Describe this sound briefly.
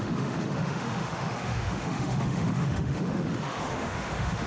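Steady roar of a twin-engine jet airliner landing on a runway, with wind buffeting the microphone.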